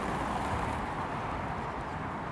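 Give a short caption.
Steady city street noise of passing traffic.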